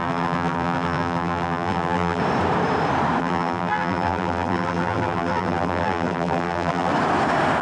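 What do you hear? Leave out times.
Steady road traffic noise.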